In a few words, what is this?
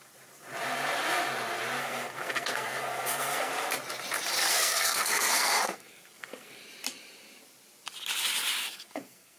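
model locomotive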